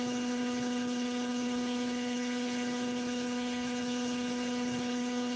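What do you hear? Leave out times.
Motor and propeller of a radio-controlled paramotor model running at a constant throttle in flight, a steady pitched drone with many overtones.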